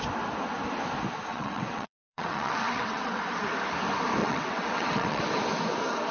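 Steady roar of passing highway traffic, with a crisp bite into an apple a fraction of a second in. The sound drops out completely for a moment about two seconds in.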